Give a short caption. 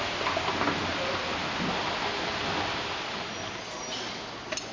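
Steady, even rushing background noise of an indoor public space.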